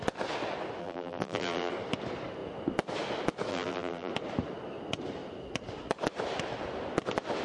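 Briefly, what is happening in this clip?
Aerial fireworks going off in a steady barrage.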